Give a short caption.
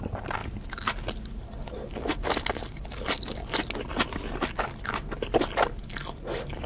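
Close-miked eating of spicy noodles: a constant patter of wet mouth clicks from slurping and chewing noodles, with wooden chopsticks scraping and tapping on a wooden board as the leftover noodles are gathered up.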